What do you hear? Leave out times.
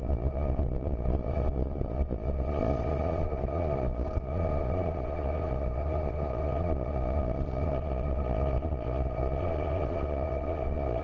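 Touring motorcycle's engine running steadily at a constant cruising speed, with wind noise.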